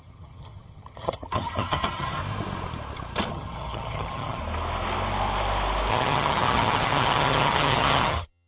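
Outboard motor of a jon boat throttling up as the boat gets under way: a few sharp clacks about a second in, then the engine note climbs and runs steady and loud under power. The sound cuts off abruptly shortly before the end.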